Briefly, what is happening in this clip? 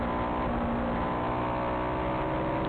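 Ducati 996R's 90-degree V-twin racing engine heard on board at race pace, with wind rushing over the bike. The pitch steps down through the gears early on.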